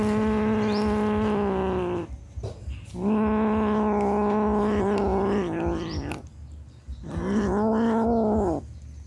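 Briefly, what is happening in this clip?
Kitten growling and yowling in long, drawn-out moans, about nine in a row, some rising and falling in pitch. It is guarding the prey it is eating.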